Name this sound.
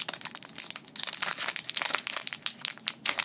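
foil wrapper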